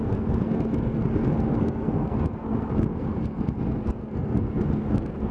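Motorcycle riding at road speed: a steady engine note under a constant rush of wind on the helmet-mounted microphone.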